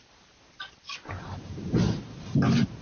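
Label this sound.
silence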